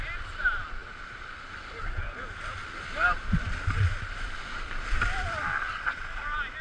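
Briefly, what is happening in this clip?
Whitewater rapids rushing and splashing against an inflatable raft, heard through an action camera's housing, with uneven low thumps of wind and water buffeting the microphone. A few short yells rise over the water noise.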